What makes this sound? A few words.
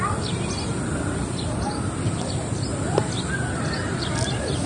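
birds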